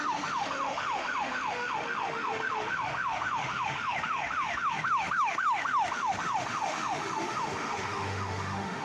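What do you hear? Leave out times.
Fire engine siren in a fast up-and-down yelp as the aerial ladder truck approaches and passes.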